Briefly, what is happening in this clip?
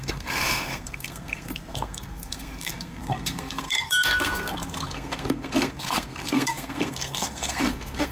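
Pink ice block and frozen green balls clinking and knocking against a glass bowl as they are lifted out and handled, with meltwater dripping and trickling back into the bowl.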